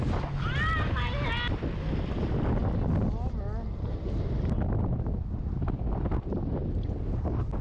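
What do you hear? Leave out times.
Yamaha jet ski engine running at speed under a loud rush of wind and water, its note stepping up and down a few times with the throttle.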